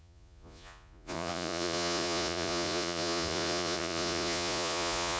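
Electric router switched on about a second in, spinning up with a brief rising whine and then running steadily at full speed in a scarfing jig, ready for the first shallow pass.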